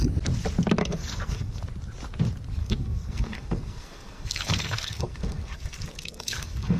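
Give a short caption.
Wind buffeting the microphone and water slapping against a kayak's hull on a choppy sea.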